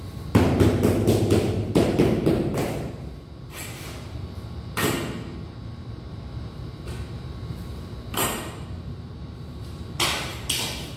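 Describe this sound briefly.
Rubber mallet beating large 80 x 80 cm ceramic floor tiles to bed them into the mortar, in fast runs of dull knocks.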